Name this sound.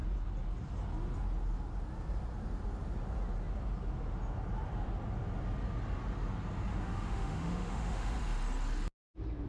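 car engine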